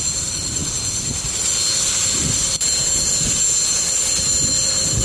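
Mi-26 heavy-lift helicopter running on the ground with its rotors turning: a steady high turbine whine over a rushing noise.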